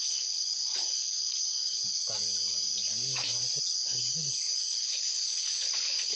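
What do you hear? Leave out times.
Steady, high-pitched chorus of insects, a continuous buzzing trill.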